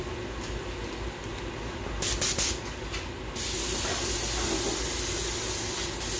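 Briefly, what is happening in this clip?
Harbor Freight quick change airbrush spraying paint.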